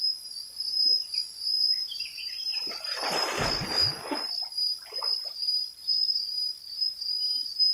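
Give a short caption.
Insects chirring steadily at a high pitch.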